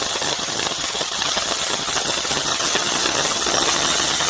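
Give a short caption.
Ground fountain firework spraying sparks: a steady, dense hissing crackle of rapid pops.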